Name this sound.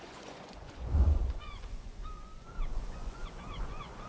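bird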